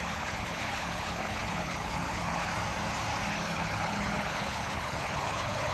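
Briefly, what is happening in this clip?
Heavy diesel truck engine idling: a steady low rumble under a broad hiss.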